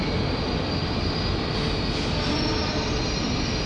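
Keikyu electric train running on curved track, its wheels giving a steady high-pitched squeal over a low rumble. The squeal swells a little past the middle.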